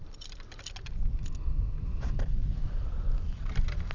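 Light metallic clicks and rattles from nocking an arrow, clipping on a release aid and drawing a compound bow, in a few short clusters. Wind rumbles low on the microphone underneath.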